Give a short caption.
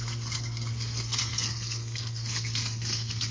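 Two Welsh ponies in tandem trotting on grass, pulling a carriage: a constant run of irregular light knocks and rattles from hooves, harness and wheels, over a steady low hum.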